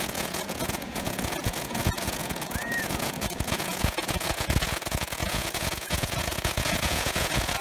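Fireworks fountain spraying sparks: a steady loud hiss with dense crackling throughout.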